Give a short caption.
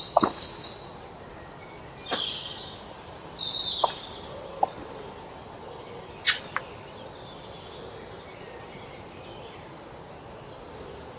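Small birds chirping and singing, with fast high trills, alongside occasional soft taps and rustles from hands pinching and pressing dough on a floured wooden board.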